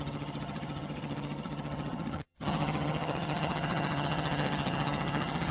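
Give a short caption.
Outrigger fishing boat's engine running steadily underway, with a fast, even pulsing beat.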